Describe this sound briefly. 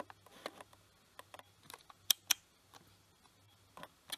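Irregular small clicks and taps of a knitting needle being worked into the edge of a knitted square and against the knitter's fingernail while picking up stitches.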